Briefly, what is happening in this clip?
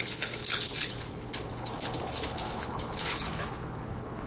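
A metal spatula scraping and sliding across aluminum foil on a baking sheet as baked cookies are lifted off, in short scratchy bursts with the foil crinkling.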